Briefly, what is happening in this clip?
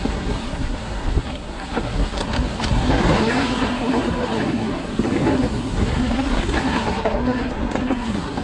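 Ibis Ripmo AF mountain bike rolling fast down a dirt singletrack: knobby tyres humming and crunching over the trail.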